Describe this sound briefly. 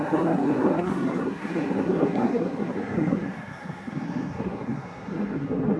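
Radio-controlled Carl Goldberg Eaglet 50 model airplane's small .15 engine droning in flight. The sound fades as the plane flies off.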